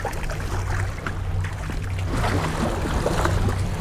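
Seawater sloshing and splashing against jetty rocks, over a steady low hum. A louder patch of splashing comes about two and a half seconds in.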